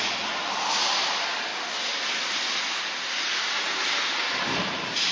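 Spectators cheering in an ice rink after a goal: a steady wash of crowd noise with no clear words, growing suddenly louder near the end.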